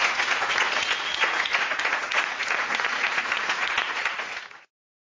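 Audience applauding after a poetry reading. The clapping is dense and continuous, then fades out and cuts off to silence about five seconds in.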